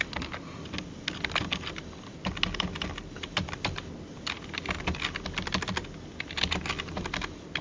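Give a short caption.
Typing on a computer keyboard in irregular bursts of faint keystrokes.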